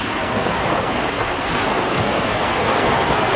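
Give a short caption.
Small surf breaking and washing up a sandy beach.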